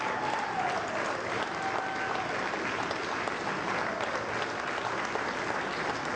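Audience applauding steadily: a curtain call, with the cast bowing.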